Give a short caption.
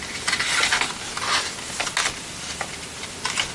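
Paper airplane being folded and handled on a cutting mat: soft irregular rustles and crease scrapes of the paper.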